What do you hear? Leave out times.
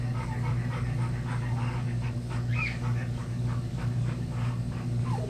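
A dog panting steadily and rapidly.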